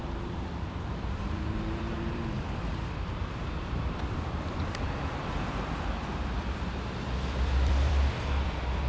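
Steady outdoor traffic noise, with a deeper rumble on the microphone for about a second, about seven and a half seconds in.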